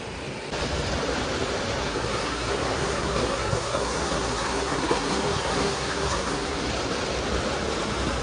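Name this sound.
river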